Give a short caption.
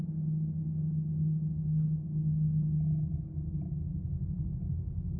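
A steady low drone, a deep hum that holds one pitch throughout, as the sound score under a stage dance piece.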